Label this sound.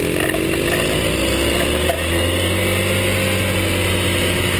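motorcycle engine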